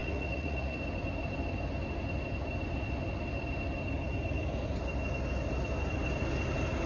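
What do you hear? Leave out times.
English Electric Class 40 diesel locomotive 40106, its 16-cylinder turbocharged engine running with a steady deep drone under the high, steady turbocharger whistle that gives the class its 'Whistler' nickname. The sound slowly grows louder as the engine room and radiator grilles draw near.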